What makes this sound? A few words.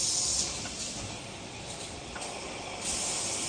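factory machinery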